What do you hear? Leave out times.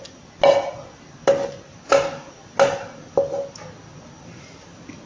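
Metal spoon knocking against a metal cooking pot while dishing out cooked sprouts.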